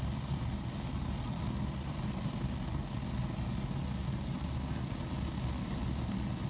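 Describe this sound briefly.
Twin-burner Devil Forge propane gas forge burning with a steady low rumble.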